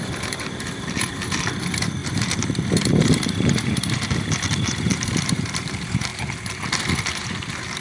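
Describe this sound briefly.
Bicycle being ridden on a road, heard from a handlebar-mounted camera: a steady rumble of tyres and wind on the microphone that rises and falls, with scattered small clicks and rattles.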